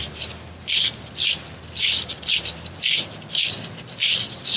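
Fishing line, braid and lead core, rubbing between fingers as the wraps of a uni knot are made: short faint swishes about twice a second.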